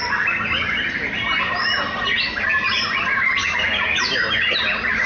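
Young white-rumped shamas singing, several birds at once, in a dense unbroken mix of whistled notes, trills and quick gliding phrases.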